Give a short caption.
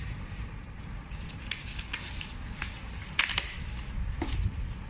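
Plastic packaging bag crinkling and rustling as hands handle and pull it, with irregular sharp crackles over a steady low rumble.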